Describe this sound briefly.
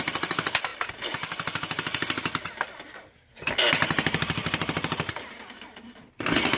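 Jackhammer with a chisel bit breaking up thick concrete under pavers: a fast, even hammering that runs in three stretches with short pauses between them.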